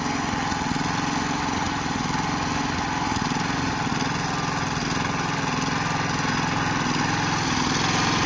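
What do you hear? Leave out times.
Motoblock (walk-behind tractor) engine running steadily in first gear as it drives through a deep puddle.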